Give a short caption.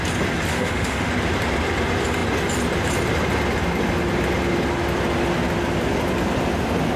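Convoy of coupled diesel locomotives, a Class 56, Class 47s and Class 50 No. 50026 among them, passing close by, with engine hum under loud wheel-on-rail noise.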